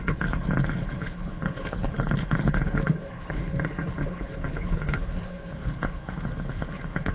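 Dry-erase marker writing on a whiteboard: quick, irregular taps and light scratches of the felt tip, busiest in the first half.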